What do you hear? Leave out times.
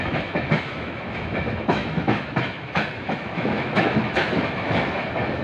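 Indian Railways passenger train running, its wheels clattering over rail joints and junction points in a dense stream of clicks over a steady running rumble, heard from aboard the coach.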